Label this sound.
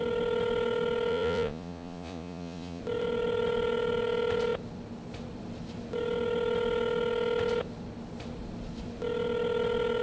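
telephone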